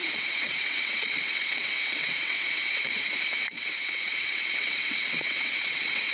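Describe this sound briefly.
Heavy rain falling on open lake water.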